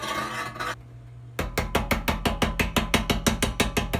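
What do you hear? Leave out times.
Hammer blows in a rapid, even run on the rusty sheet-steel pan of an old-fashioned popcorn popper, knocking out its dents against a vise.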